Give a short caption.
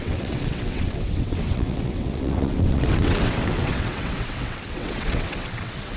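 Skis hissing and scraping over groomed snow on a downhill run, with wind buffeting the microphone.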